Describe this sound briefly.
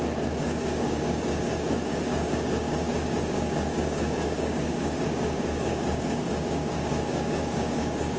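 Cabin noise of a Dash 8-300 turboprop airliner on approach, heard beside the engine: the steady drone of the turboprop engine and its four-blade propeller, a fast low throb with a steady whine above it.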